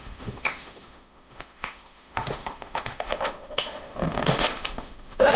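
Thin clear plastic lid being pressed down onto a takeout food container, crinkling and clicking, with a sharp snap about four and a half seconds in and a louder crackling burst near the end.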